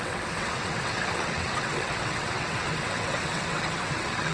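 Steady rushing hiss with no distinct events.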